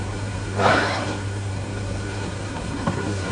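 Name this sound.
sigh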